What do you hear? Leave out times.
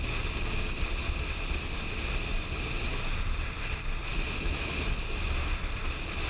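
Steady rush of wind over a helmet-mounted camera's microphone while riding a motorcycle at road speed, with the engine running underneath.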